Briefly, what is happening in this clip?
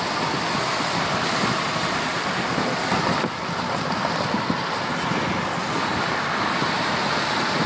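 Steady road and wind noise of a car driving along, heard from inside the car.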